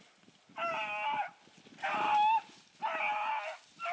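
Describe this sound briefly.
Young rabbit hounds baying.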